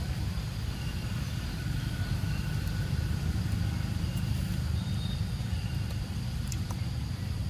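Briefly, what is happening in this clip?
A steady low outdoor rumble.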